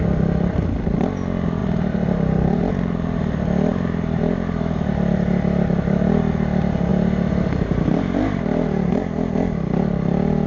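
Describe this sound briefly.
Honda CRF250 dirt bike engine running while being ridden.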